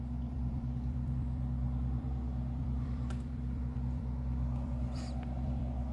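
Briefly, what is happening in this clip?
Steady low mechanical hum from indoors, made of several fixed low tones, with faint muffled road traffic through the window glass and no siren audible.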